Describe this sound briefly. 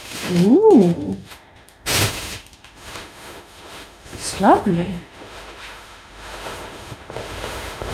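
Packaging rustling and crinkling as a parcel is opened.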